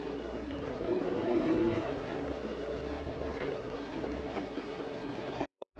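Small motorboat's engine running steadily under way, with wind and water noise. The sound drops out for a moment near the end.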